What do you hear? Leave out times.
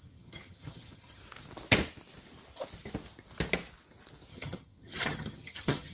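Loose shoes being rummaged through and pulled apart in a cardboard box: irregular knocks and thuds with rustling between them.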